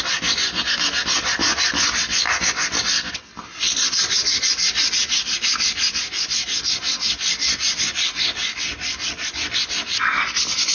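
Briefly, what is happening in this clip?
Sandpaper rubbed by hand over a small metal scale part in quick back-and-forth strokes, a hissy scrubbing.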